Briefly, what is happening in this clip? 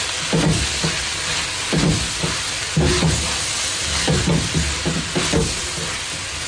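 Beef strips with carrots and peas sizzling in a large aluminum pot, with a steady frying hiss.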